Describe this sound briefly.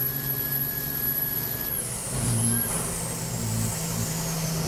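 Racing truck's engine heard from inside the cab under hard load. The engine note steps up and down through the gears.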